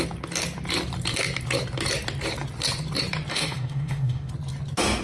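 Hand pepper mill grinding black pepper: a run of quick, irregular clicks and crunches as the mill is twisted, then one louder knock near the end.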